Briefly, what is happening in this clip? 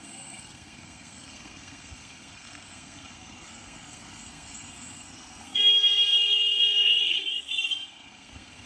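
Vehicle engines and tyre noise as cars, a loaded pickup and a multi-axle lorry drive slowly round a hairpin bend.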